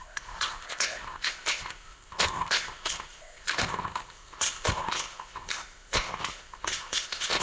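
Paintball markers firing: scattered single shots and short strings of sharp pops, with a rapid string of shots near the end.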